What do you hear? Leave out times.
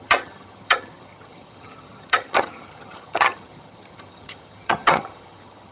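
Sharp metallic clicks and knocks, irregularly spaced, from a socket ratchet and the serpentine belt tensioner being worked on a Land Rover TD5 engine.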